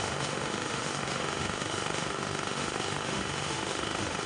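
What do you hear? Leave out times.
Loud, harsh machinery noise with a screeching edge, the kind of unbearable workplace din being protested.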